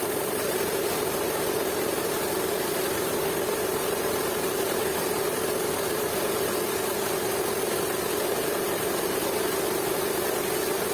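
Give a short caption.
Jiangdong 8 hp single-cylinder diesel engine running steadily, belt-driving a dry-coffee-bean huller.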